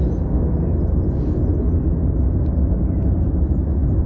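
125cc motorcycle engine running steadily at idle while its fuel map is tuned, with faint bird chirps above it.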